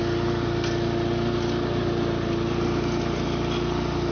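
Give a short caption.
Briggs & Stratton 450 series 148cc lawn mower engine running steadily at an even speed, started after the carburettor was primed.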